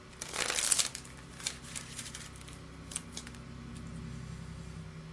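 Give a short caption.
A deck of reading cards being shuffled by hand.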